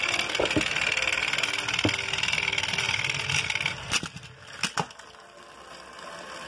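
Battery-powered toy train motors whirring as a motorized toy engine pushes another along plastic track. The whirring stops about three and a half seconds in, followed by a few sharp plastic clacks as the toy trains come off the raised track.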